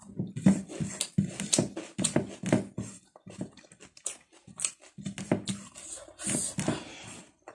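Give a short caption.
Close-miked eating by hand: wet chewing and lip smacking on a mouthful of chamre bhat, a spiced rice dish, coming in bursts of quick clicks and smacks with short quiet gaps.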